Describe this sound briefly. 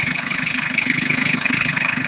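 Toyota 3L four-cylinder diesel engine idling steadily with a fast, even diesel clatter.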